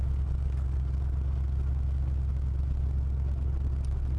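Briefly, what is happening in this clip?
Car driving along a gravel road, heard from inside the cabin.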